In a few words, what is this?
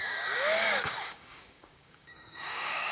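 power driver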